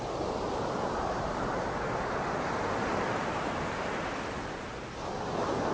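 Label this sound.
ocean waves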